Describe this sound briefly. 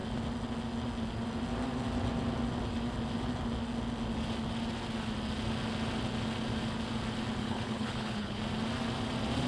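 A drone's electric motors and propellers buzzing steadily in flight, their pitch wavering briefly a few times as the throttle changes.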